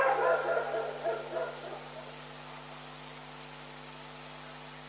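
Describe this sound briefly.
Dog barking in short runs of several quick barks.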